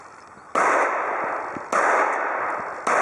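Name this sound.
shotgun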